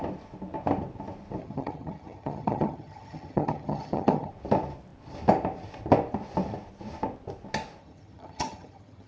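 Large blue plastic filter canister being fitted and screwed by hand onto its filter head: irregular plastic clicks and knocks as the threads engage and the housing turns, thinning out near the end.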